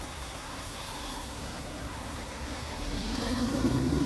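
Road traffic moving through an intersection; about three seconds in, a vehicle passes close by, its engine note rising as it accelerates.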